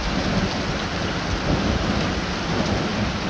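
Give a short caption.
Hail and rain falling steadily on lawn, pavement and flagstones, an even hiss.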